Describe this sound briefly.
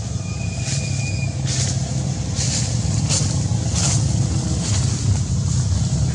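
A vehicle engine's low steady hum, growing louder.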